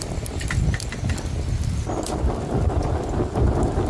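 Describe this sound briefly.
Metal tongs setting lumps of charcoal and wood into a metal kettle grill, with scattered sharp clacks and clinks.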